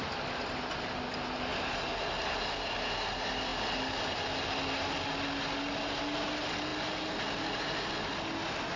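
Class 60 diesel-electric locomotives running past at low speed, the leading engine's eight-cylinder Mirrlees diesel working under power. Its steady engine note slowly rises in pitch.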